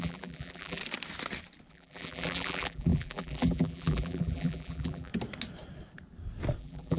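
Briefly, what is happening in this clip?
Clear plastic bag crinkling and rustling in irregular bursts as hands open it and rummage through it.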